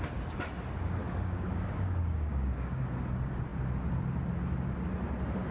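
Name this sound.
vehicle engine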